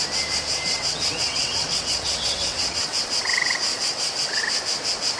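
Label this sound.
frog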